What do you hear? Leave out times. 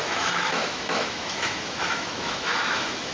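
Model trains being handled by hand, giving irregular small clicks and clattering knocks.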